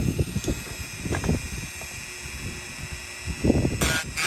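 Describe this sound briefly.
A small electric power tool running with a steady high whine, over irregular knocks and rattles of metal parts being handled.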